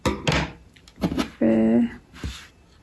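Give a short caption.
Scissors snipping through acrylic crochet yarn amid a few light clicks of handling.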